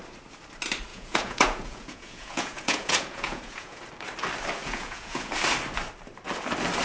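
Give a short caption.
Thin protective foam-and-plastic covering rustling and crinkling in irregular bursts as it is rubbed and peeled off a new iMac's screen.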